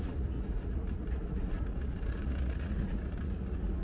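Wire shopping cart rolling over a concrete store floor: a steady low rumble.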